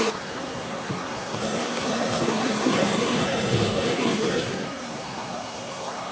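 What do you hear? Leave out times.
AGARO Primo 1400-watt bagless canister vacuum cleaner running steadily, sucking up scattered debris through its floor brush. Its noise jumps in loudness and tone several times.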